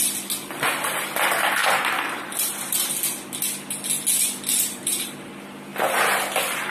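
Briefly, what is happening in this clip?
Airsoft BBs being pushed one by one into a spring airsoft pistol's plastic magazine, with irregular small clicks and clinks and a few louder handling rustles.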